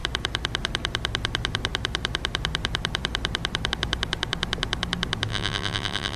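A rapid, steady clicking pulse, about ten clicks a second like a very fast metronome: the background beat that Silva Method meditation recordings use to pace the listener toward the alpha level.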